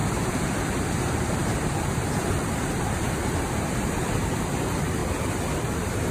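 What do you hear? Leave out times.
Waterfall pouring into a pool: a loud, steady rush of falling water.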